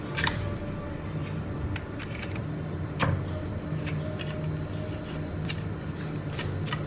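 Pull-tab lid of a tin of luncheon meat being peeled open and the can handled: a series of sharp metallic clicks and scrapes, the loudest about three seconds in.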